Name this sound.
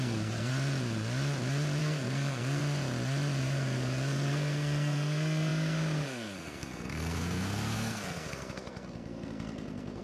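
chainsaw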